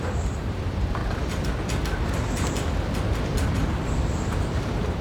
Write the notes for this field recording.
Fishing port side, Windy, Zoom H6 + Rode NT4